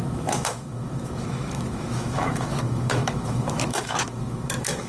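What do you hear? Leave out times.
Scissors snipping through the ties and plastic of a toy blaster's retail packaging, with the card and plastic being handled: a string of sharp, irregular snips and clicks over a steady low hum.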